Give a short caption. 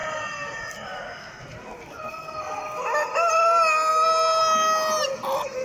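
Roosters crowing.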